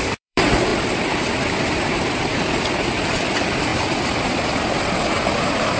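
Steady rushing of a stream, broken by a brief total dropout about half a second in.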